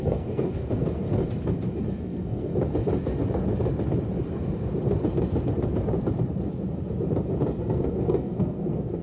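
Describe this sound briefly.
LMS Jubilee class three-cylinder 4-6-0 steam locomotive Bahamas running past with a train of coaches.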